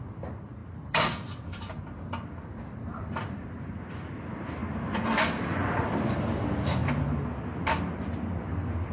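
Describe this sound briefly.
Metal exhaust pipe knocking and clanking against the car's underbody as it is handled into place: about eight separate sharp knocks.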